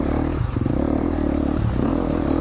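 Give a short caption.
KTM 250 XC-F single-cylinder four-stroke dirt bike engine running at low speed under light throttle, the note dropping briefly several times as the throttle is rolled off and back on.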